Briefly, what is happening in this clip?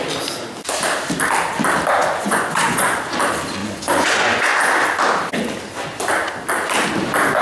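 Table tennis ball being hit back and forth in a rally, a quick irregular run of sharp ticks off the rubber bats and the table.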